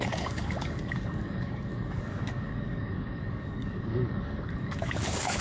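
Bream splashing and thrashing at the water surface as they snatch food from a hand, in short bursts shortly after the start and again, louder, near the end. A steady low rumble runs underneath.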